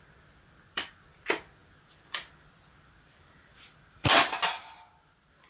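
Sharp clicks from a loaded Magpul PMAG Gen 3 polymer magazine and its dust cover being handled, four spread over about three seconds. About four seconds in comes a louder clatter of several quick knocks.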